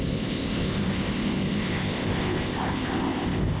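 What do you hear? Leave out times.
Quadcopter's electric motors and propellers buzzing steadily, heard from the camera on the drone itself.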